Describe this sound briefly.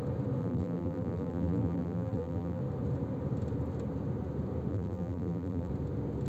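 A car driving at steady speed, heard from inside the cabin: a steady rumble of tyres on the road with the engine humming under it.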